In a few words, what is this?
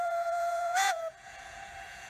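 steam whistle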